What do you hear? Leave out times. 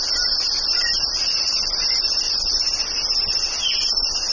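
Rainforest crickets and cicadas chorusing steadily at a high pitch, with a fast even pulsing in the highest part.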